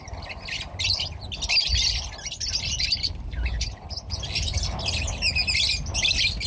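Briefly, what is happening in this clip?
A group of lovebirds chattering: a dense, unbroken mass of high-pitched chirps and squawks from many birds calling over one another. A faint low hum runs underneath.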